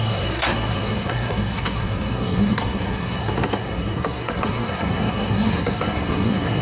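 Scattered sharp clicks and light knocks of hands and a tool working the clips and fittings around a car's radiator, the loudest click about half a second in, over a steady low hum.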